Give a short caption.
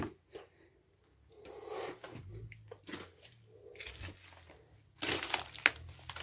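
Footsteps and brushing through dense forest undergrowth.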